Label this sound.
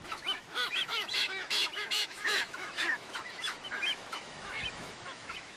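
tern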